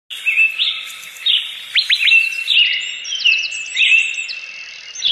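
Birds chirping and calling, several at once, with quick repeated whistled notes and a few fast downward-sweeping chirps. The sound starts abruptly after a brief silent gap.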